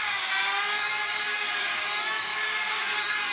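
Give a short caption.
Quadcopter drone's motors and propellers running at full power in sport mode: a steady whine whose pitch wavers slowly up and down as it strains to lift a phone hung beneath it.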